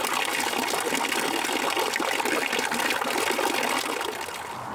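Water from a stone fountain splashing steadily into its basin, a dense, even rush that drops away a little after four seconds in.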